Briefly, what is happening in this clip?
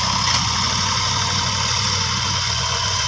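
Fiat 480 tractor's three-cylinder diesel engine running steadily under load as it pulls a seed drill through tilled soil.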